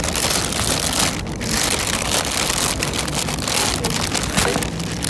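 Plastic carrier bag and takeaway food packaging crinkling and rustling as hands unpack them, in an irregular run of crackles.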